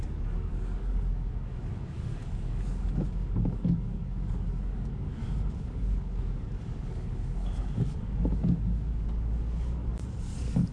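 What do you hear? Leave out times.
Lada Niva Travel's 1.7-litre four-cylinder engine running steadily at low speed as the car crawls over rough forest ground, with a low rumble and occasional short knocks and thumps from the bumpy going.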